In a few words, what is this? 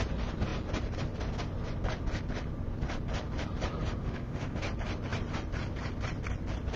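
paintbrush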